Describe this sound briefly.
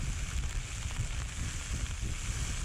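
Wind buffeting the microphone in gusts, over a steady rushing hiss.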